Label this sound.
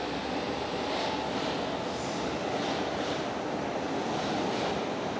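subway train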